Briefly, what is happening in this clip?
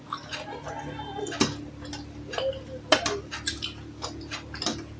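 A person chewing a mouthful of rice and curry eaten by hand, with irregular sharp wet mouth clicks. Fingers mix rice on a steel plate.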